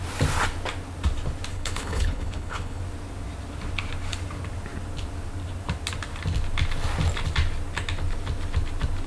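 Computer keyboard keys clicking in irregular, scattered strokes over a steady low hum, with a short hissing rush about half a second in and another around seven seconds in.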